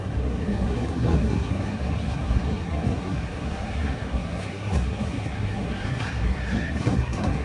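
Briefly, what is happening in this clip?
Sapporo City Tram 8510-series streetcar running, heard from inside the cab.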